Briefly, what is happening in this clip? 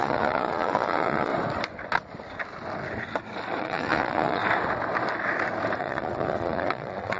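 Skateboard wheels rolling over rough asphalt, the grinding noise swelling and fading as the board speeds up and slows, with a few sharp clacks of the board striking the ground.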